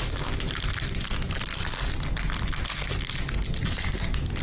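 Crinkly toy packaging being handled and opened by hand: a dense, irregular crackling and rustling.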